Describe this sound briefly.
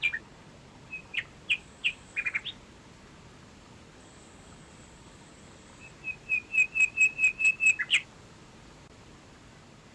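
A waterfall and stream rush steadily while a bird calls in short chirping phrases.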